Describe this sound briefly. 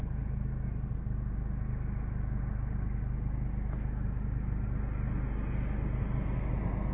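Steady low rumble of road traffic outdoors.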